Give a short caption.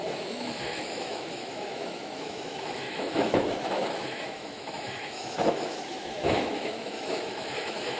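Radio-controlled late model race cars running laps on an indoor dirt oval: a steady rumble of the cars on the clay, swelling louder several times as cars pass close by.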